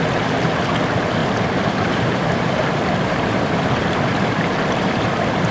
種瓜坑溪, 埔里鎮 Nantou County, Taiwan - stream
Brook, In the river, stream
Zoom H2n MS+XY